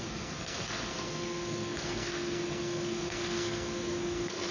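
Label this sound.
hammer on glass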